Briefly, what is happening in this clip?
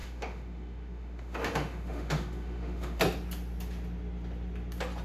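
Interior door panel of a 1985 Chevrolet C10 truck door being wiggled up and pulled off.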